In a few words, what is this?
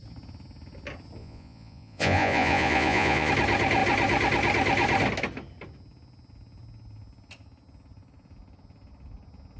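diesel engine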